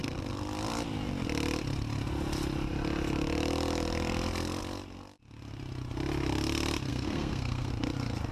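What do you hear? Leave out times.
Motorcycle engine running steadily while riding.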